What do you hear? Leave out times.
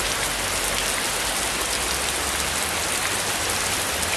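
Steady faint hiss, strongest in the high end, with scattered tiny ticks and no change throughout.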